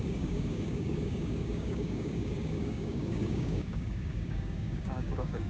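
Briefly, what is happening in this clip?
Steady, loud rumble of a jet airliner's cabin in flight: engine and airflow noise, with a voice faintly heard over it.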